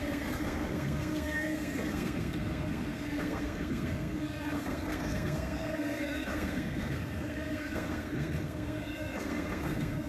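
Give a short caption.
Intermodal freight train of trailer-carrying flatcars rolling past close by: a steady loud rumble with the clatter of wheels over rail joints and a steady tone running under it.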